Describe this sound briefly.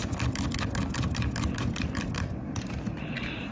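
Precision screwdriver turning a small T5 Torx screw into a laptop's bottom cover.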